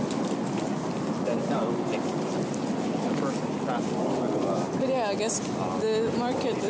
Baltijaam market reflections
conversation history and trajectory of Baltijaam market